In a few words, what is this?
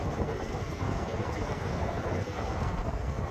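train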